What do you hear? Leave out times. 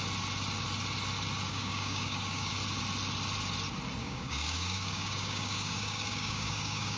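Diesel engine propelling a small vehicle-ferry pontoon, running steadily with a low hum, over water churned by its propeller.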